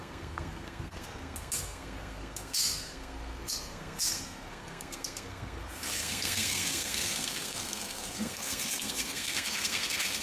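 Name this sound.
tap water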